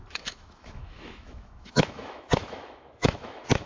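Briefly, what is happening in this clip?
Pistol fired in quick pairs.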